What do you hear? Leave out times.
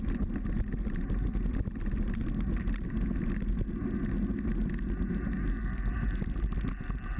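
Wind rushing over an action camera's microphone, mixed with the continuous rattling and knocking of a mountain bike riding fast down a dirt singletrack.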